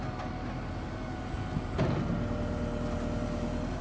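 Diesel engine of a JCB backhoe loader running steadily under load while its rear digging arm works soil, with one sharp knock about halfway through.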